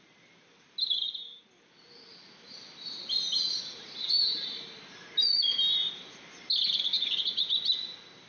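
Small birds chirping and singing: a scatter of short high calls and trills, a few at first and more continuous from about two and a half seconds in, over faint outdoor background noise.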